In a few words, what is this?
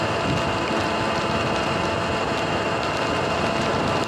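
electric motorbike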